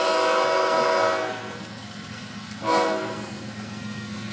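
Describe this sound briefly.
Approaching Union Pacific freight train sounding its multi-chime air horn in four blasts: long, short, long, short. Under the horn the diesel locomotives run with a steady low rumble that grows louder as the train nears, with wheels clacking on the rails.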